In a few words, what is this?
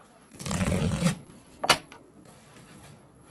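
bottles handled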